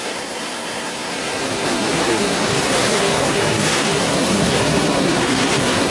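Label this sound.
ocean waves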